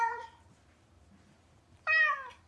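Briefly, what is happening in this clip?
Domestic cat meowing loudly and over and over, about twenty separate cries, each a short call that falls in pitch: a cat calling insistently for an absent owner.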